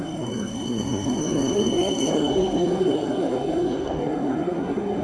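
Helsinki city tram going by on the street rails: a rumble that swells about half a second in and stays up, with a thin, steady high-pitched tone riding over it.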